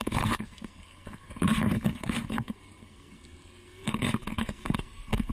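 Handling noise from a handheld camera as someone gets into a car: rubbing, rustling and small knocks against the door and interior trim. It comes in three short bursts with quiet gaps between them.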